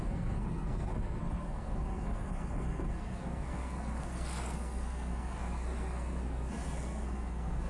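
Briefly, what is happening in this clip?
Road and engine noise heard from inside a moving car.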